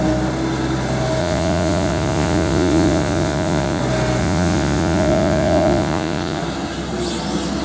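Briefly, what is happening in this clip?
Komatsu PC200LC hydraulic excavator's diesel engine running steadily under digging load, rising and easing a little as the arm works. Three sharp metallic knocks from the arm and bucket stand out above it.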